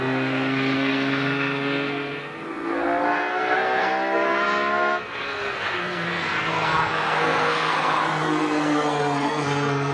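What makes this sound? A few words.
race car engine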